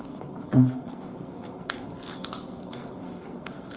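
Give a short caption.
Biting and chewing fried chicken, with scattered sharp clicks and crunches of the mouth and food.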